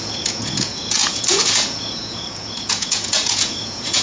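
Two brief clusters of quick, sharp clicks, the first about a second in and the second about three seconds in, over a faint high chirp that repeats about twice a second.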